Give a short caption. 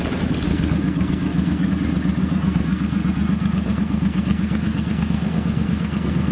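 2008 Suzuki C50 Boulevard's V-twin engine idling steadily.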